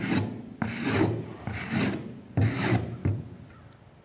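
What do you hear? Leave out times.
A horse rubbing its muzzle against a plywood board on plastic pallets to scratch an itch.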